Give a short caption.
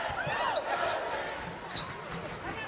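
Basketball arena game sound: a steady crowd murmur with short high squeaks, typical of sneakers on a hardwood court, and a basketball bouncing on the floor.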